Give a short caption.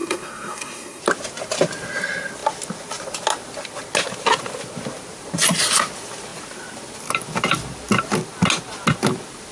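Ink pad tapped again and again onto a rubber stamp to ink it.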